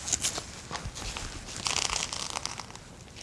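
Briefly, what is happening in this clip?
Pelvic binder strap being pulled tight and pressed down to fasten around the hips.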